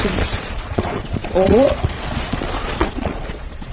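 Plastic gift bag rustling as a child pulls a boxed construction toy out of it, with a few sharp taps from the box being handled and a brief child's voice in the middle.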